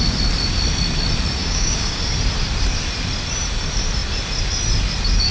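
Crickets chirping faintly in a rapid pulse, about five chirps a second, fading in the middle and coming back near the end, over a low rumble.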